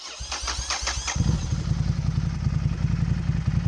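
Honda CRF250L single-cylinder motorcycle engine turning over with an irregular clatter, then catching about one and a half seconds in and running with a steady, rapid low beat. The sound cuts off abruptly at the end.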